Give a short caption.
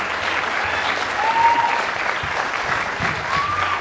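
Audience applauding.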